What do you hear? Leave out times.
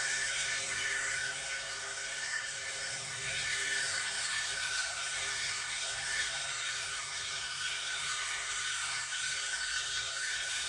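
Corded electric hair clippers buzzing steadily as they cut close-cropped hair.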